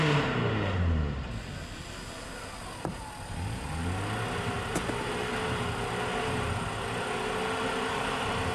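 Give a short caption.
Off-road 4x4 engine revving.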